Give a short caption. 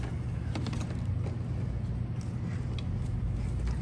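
Colamark A117H drum wrap labeler running: a steady low machine hum from the conveyor and drive, with scattered clicks and knocks of plastic quart bottles being handled on the conveyor.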